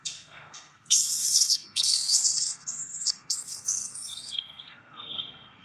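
Baby long-tailed macaque screaming in shrill, high squeals: a few short squeaks, then loud, harsh cries from about half a second in that go on for some three seconds and fade to a fainter cry near the end.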